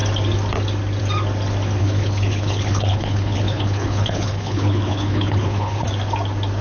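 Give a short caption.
Aquarium water trickling and dripping over a steady low hum, with a few sharp clicks scattered through.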